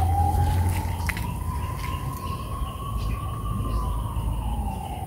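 A distant siren wailing, one tone slowly rising and falling, over a low rumble. A few light clicks come from a cast net being handled.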